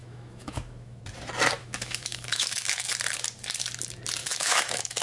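Wrapper of a 2021 Bowman Hobby baseball card pack crinkling and tearing as it is ripped open, starting about a second in.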